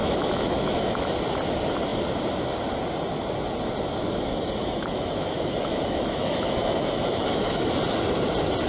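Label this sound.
ocean surf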